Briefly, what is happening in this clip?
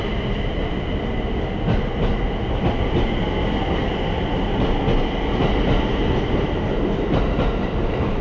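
JR East 701 series electric train pulling away from the platform, its motor whine rising in pitch as it gathers speed, with wheels clacking over rail joints now and then.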